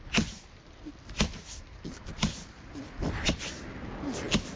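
Sharp knocks repeating about once a second, with no engine running.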